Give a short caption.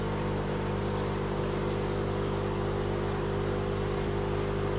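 Aquarium air pump humming steadily, with the fine hiss of air stones bubbling in the tank.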